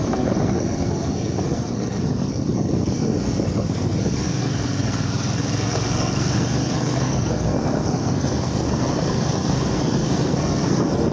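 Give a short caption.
Wind rushing over the microphone of a moving motorbike.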